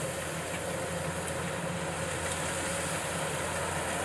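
Kubota combine harvester's diesel engine running steadily as the machine cuts rice, a constant drone.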